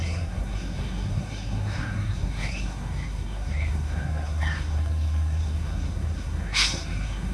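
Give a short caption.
Birds chirping and squawking: many short calls at irregular intervals, some sweeping up or down in pitch, over a low steady hum.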